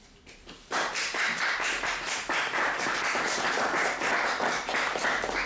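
Audience applauding: many hands clapping, starting suddenly about half a second in and keeping up steadily.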